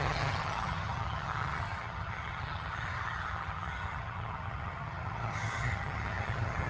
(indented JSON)
{
  "title": "Beaumont, Aire de repos de Beaumont",
  "date": "2010-03-12 14:17:00",
  "description": "France, Auvergne, road traffic, crows, trucks",
  "latitude": "46.76",
  "longitude": "3.14",
  "timezone": "Europe/Berlin"
}